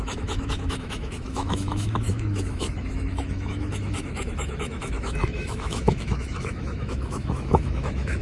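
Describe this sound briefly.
Labrador retrievers panting quickly and steadily, over a steady low rumble.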